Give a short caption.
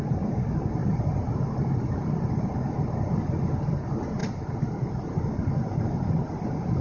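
Steady low drone of a Boeing 777-300ER's cabin in flight: the noise of its twin GE90-115B jet engines and the airflow over the fuselage, unchanging throughout.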